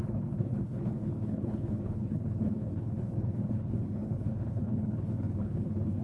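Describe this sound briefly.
Steady low hum made of several even tones, the background hum of an old home-video recording.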